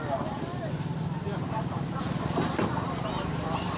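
People talking in the background over the steady low noise of a gas burner under a wide wok where an egg is frying. One sharp click comes about three-quarters of the way through.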